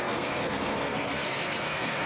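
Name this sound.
motorcycle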